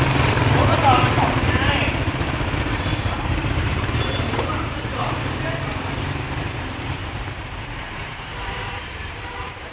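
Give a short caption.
City outdoor ambience: a steady low rumble of distant traffic that swells and eases, with indistinct voices now and then.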